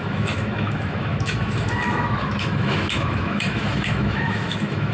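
Wet chewing and lip-smacking clicks of someone eating rice and curry, with the squish of food being mixed by hand, over a steady low hum. The clicks come irregularly, several a second.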